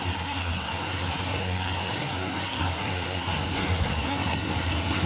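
Heavy trucks' diesel engines running under load as they drive up a hill, a steady low drone mixed with tyre and road noise, growing a little louder near the end.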